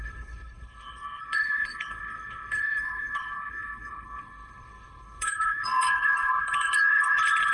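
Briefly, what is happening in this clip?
Metal-tube wind chime ringing as its striker swings against the tubes: a handful of clear, lingering notes struck again and again.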